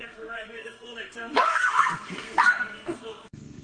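A dog whining and yelping, loudest in two cries about halfway through, with a person's voice mixed in.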